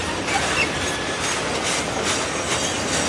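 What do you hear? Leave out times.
Freight cars of Norfolk Southern manifest train 334 rolling past, their wheels rumbling and clicking over the rail.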